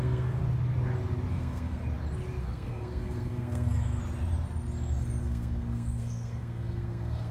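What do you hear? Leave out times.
Steady low droning hum of an engine running nearby.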